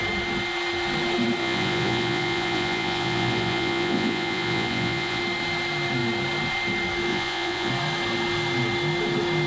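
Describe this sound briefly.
CNC router engraving an aluminium composite panel with a carbide bit: the spindle runs with a steady high whine, and under it the axis motors hum, their pitch rising and falling as the head moves from letter to letter.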